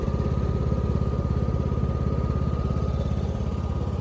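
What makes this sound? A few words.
lawn tractor engine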